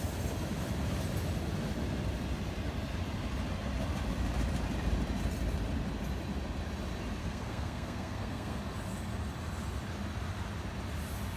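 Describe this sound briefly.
Freight train of covered hoppers and boxcars rolling past close by: a steady din of steel wheels on the rails.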